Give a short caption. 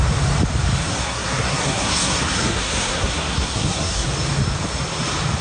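Aircraft engines of an airplane running at the airport.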